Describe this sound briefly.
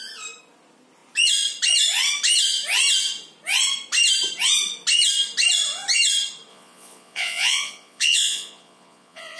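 Large green parakeets giving loud, harsh calls, each sweeping up in pitch. A few single calls come first.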